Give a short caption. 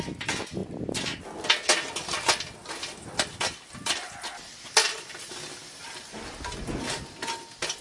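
Charcoal embers tipped from a small metal shovel into an enamel tray and spread with it: coals clattering and scraping against the enamel and each other in quick clinks and crunches.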